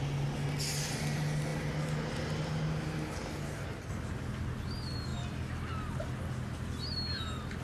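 Waterside city ambience: a steady low engine hum from an idling vehicle, a short hiss about half a second in, and short falling bird chirps in the second half.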